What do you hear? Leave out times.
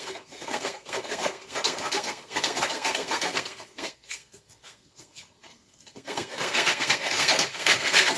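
Tenon saw cutting through a thick fallen branch held in a workbench vise: rapid back-and-forth strokes rasping through the wood.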